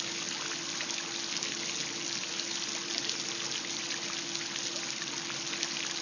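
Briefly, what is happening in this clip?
Floating pond fountain spraying water, a steady splashing hiss of the spray falling back onto the pool's surface, with a steady hum underneath.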